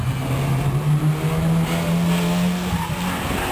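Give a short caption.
1979 Fiat X1/9's mid-mounted four-cylinder engine pulled hard through a slalom course.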